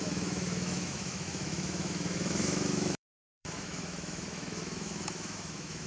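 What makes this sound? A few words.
engine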